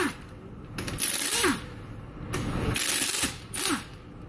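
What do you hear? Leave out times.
Impact wrench rattling off a pickup's wheel lug nuts in about six short bursts, one nut at a time. A falling whine follows most bursts as the tool spins down.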